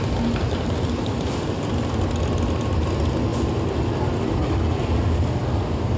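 Tokaido Shinkansen train pulling out of the station and running past the platform doors, a steady low rumble of motors and wheels that grows a little louder as it gathers speed near the end.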